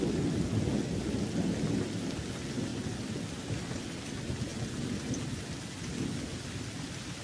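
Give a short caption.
Steady rain with rolling thunder.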